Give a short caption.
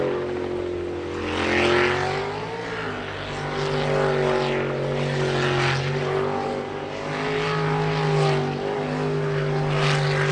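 Sprint boat's jet-boat racing engine running hard at high revs, its pitch dipping briefly and climbing again several times.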